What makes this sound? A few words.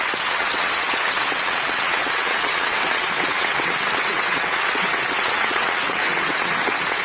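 audience applause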